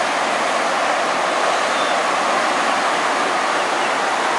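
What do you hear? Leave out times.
Steady road traffic noise at a busy junction.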